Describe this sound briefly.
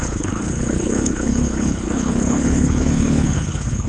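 Dirt bike engines.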